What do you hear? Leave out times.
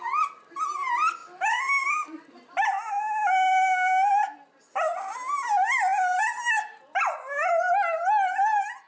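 Miniature pinscher 'talking': a series of high, wavering vocal calls whose pitch bends up and down, in about seven runs with short breaks.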